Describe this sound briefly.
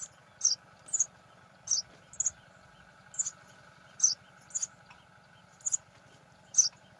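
Sparrow nestlings begging.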